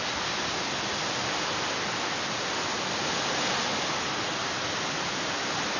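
Lake surf: two- to four-foot waves breaking and washing up onto a sandy beach, heard as a steady, even rush of water.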